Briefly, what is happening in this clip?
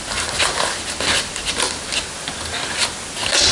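Cardstock rustling and scraping as hands press the glued paper sides of a small box into place.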